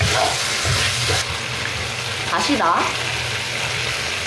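Pork and vegetables in gochujang sauce sizzling in a stainless steel frying pan, stirred with a wooden spatula. The hiss softens a little about a second in.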